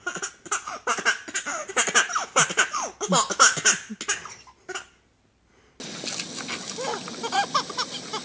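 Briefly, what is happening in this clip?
A baby laughing in repeated bursts of giggles.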